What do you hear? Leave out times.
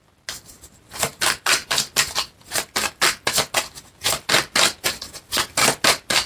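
Tarot deck shuffled overhand by hand: rapid runs of card-on-card flicks in several bursts.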